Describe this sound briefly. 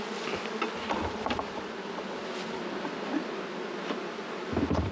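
Swarm of honeybees humming steadily around an opened hive. A few sharp knocks and clicks come from the wooden hive boxes and frames being handled.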